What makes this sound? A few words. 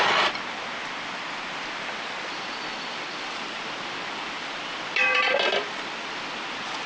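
pot lid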